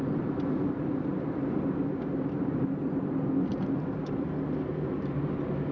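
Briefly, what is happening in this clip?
Steady engine and road noise of a car driving along a highway, heard from inside the cabin.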